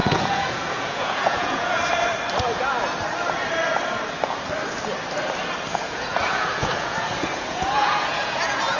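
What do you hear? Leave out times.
Crowd chatter echoing in a busy wrestling gym.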